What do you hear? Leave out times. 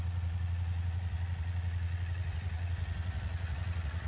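A vehicle engine idling steadily.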